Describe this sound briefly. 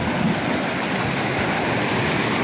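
Sea surf washing against a rocky shore: a steady, even wash that grows gradually louder, with some low wind rumble on the microphone.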